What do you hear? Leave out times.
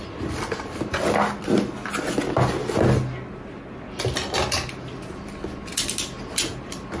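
A corrugated cardboard mailer box being handled: irregular knocks, taps and scrapes of cardboard as it is turned over, its flaps opened and folded, and it is set down on the desk.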